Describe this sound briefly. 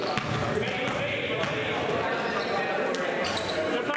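Basketball bouncing on a gym court during play, with players' voices echoing in a large hall.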